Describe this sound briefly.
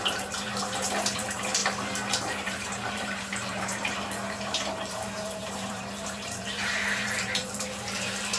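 Water spraying from a handheld shower hose and splashing onto clothing and the floor.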